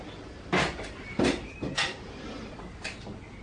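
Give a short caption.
Feet on a metal stepladder as someone climbs it.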